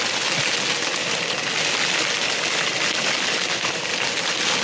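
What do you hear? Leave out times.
Steady fine patter of falling sleet and wet snow.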